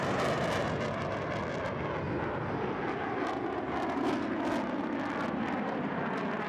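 Jet aircraft engine noise, loud and steady throughout, from a fast jet flying display manoeuvres overhead.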